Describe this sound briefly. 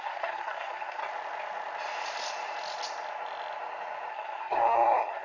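1/14 Tamiya Scania Topline radio-controlled truck driving with a steady mechanical hum.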